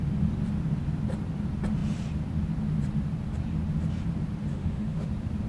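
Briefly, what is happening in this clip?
Fine-tip ink pen scratching faintly on a paper tile in short, scattered strokes as curved lines are drawn, over a low steady hum.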